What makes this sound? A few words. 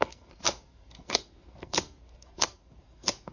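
slime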